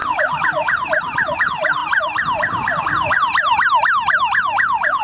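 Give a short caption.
Vehicle siren yelping.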